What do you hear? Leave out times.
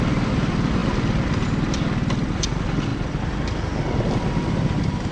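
Motorcycle on the move: a steady low rumble of engine and riding noise.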